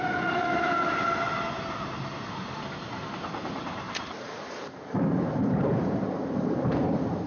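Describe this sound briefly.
Thunder.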